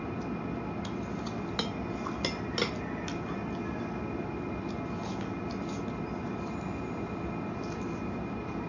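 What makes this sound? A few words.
fork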